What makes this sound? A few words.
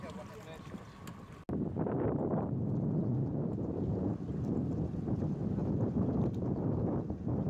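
wind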